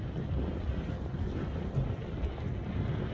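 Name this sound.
wind noise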